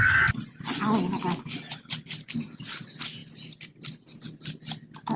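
Metal spoons scraping and digging through coarse, shelly beach sand: many short, quiet scrapes and clicks at an uneven pace.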